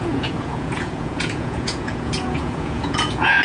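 Eating sounds at a table: light, scattered clicks of chopsticks and a spoon against a ramen bowl. About three seconds in comes one short, louder sound.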